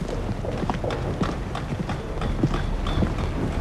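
Army boots walking on a paved road: a steady run of sharp footfalls, roughly two to three a second.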